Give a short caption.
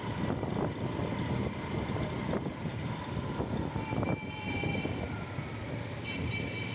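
Riding a small motorcycle in city traffic: its engine runs steadily under road and wind noise.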